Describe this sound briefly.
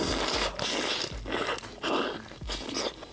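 Close-miked biting and chewing of a large black tiger prawn.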